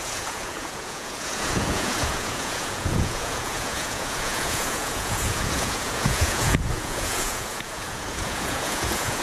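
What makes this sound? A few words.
river rapids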